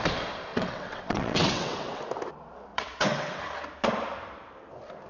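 Skateboard on titanium trucks: about eight sharp clacks and thuds from pops, truck hits and landings, each followed by the rush of wheels rolling and trucks scraping on metal, echoing in a large hall.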